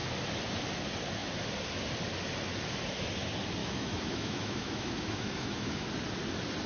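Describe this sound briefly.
Steady rush of white water from a small mountain waterfall pouring into its plunge pool, an even noise with no breaks.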